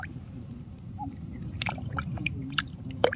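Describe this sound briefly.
Water being handled: scattered small wet clicks, squelches and drips.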